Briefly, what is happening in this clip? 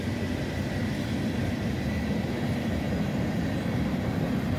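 Freight train's covered hoppers and boxcars rolling past steadily, steel wheels running on the rails.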